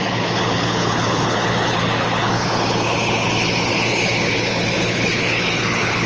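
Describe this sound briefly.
Single-engine propeller plane in cruise, its engine and propeller running steadily with a low hum under loud, even noise, heard from inside the small cabin.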